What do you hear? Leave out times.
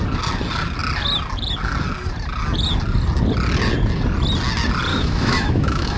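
A flock of demoiselle cranes calling, many short overlapping calls one after another, over a steady low rumble.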